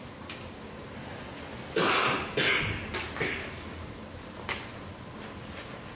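A person coughing four or five times in quick succession, the first cough the loudest, over quiet room tone; a single sharp click follows about two seconds later.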